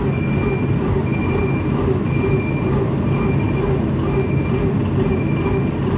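Kobelco RK160-2 rough terrain crane's diesel engine running steadily while it works, with a high warning beeper sounding about once a second.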